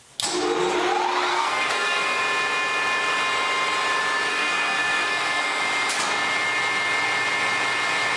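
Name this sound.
lathe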